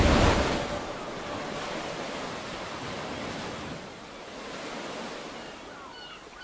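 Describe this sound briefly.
Sea waves with seagulls calling.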